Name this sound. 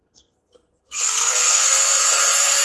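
angle grinder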